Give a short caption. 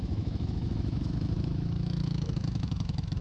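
Single-cylinder four-stroke engine of a Yamaha XT350 trail bike running steadily at low speed.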